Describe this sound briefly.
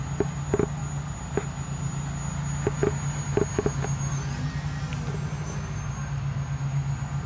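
Brushless electric motor (Scorpion SII-2208-1100KV) spinning an APC 9x4.7 propeller on a foam RC delta-wing plane, a steady buzzing whine whose pitch rises and falls with the throttle.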